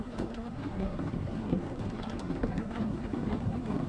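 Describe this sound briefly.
Rain on window glass: a steady wash of rain with many small drops ticking, over a low rumble.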